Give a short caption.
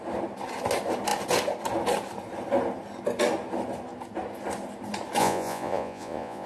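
Popped popcorn poured from a paper microwave-popcorn bag into a bowl: a continuous rustle of popcorn tumbling out.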